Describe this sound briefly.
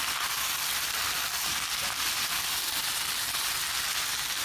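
Potatoes, French beans and onion sizzling in hot oil in a pan while a spatula stirs them, a steady frying hiss with a few soft knocks.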